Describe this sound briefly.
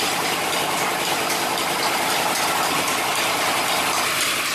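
Engine of a belt-driven borewell drilling rig running steadily at a constant speed, with the mechanical clatter of its pulleys, belts and gearing.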